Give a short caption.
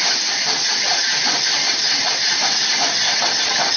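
Chopped onion, carrot and celery sizzling in a stainless steel pot as they are stirred: a steady loud hiss with small clicks and scrapes of the spoon against the pot.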